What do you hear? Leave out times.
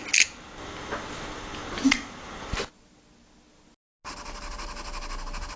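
A few sharp metallic clinks.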